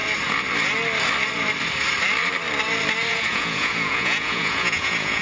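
Several dirt bike engines running at once around a race start line, revving up and down over and over with rising and falling pitch.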